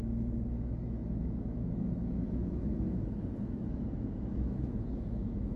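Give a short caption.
Car driving on an open road, heard from inside the cabin: a steady low rumble of engine and tyres.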